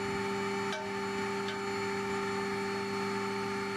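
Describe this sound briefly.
Steady, loud whining drone inside an MV-22 Osprey's cabin from its running engines and drive system.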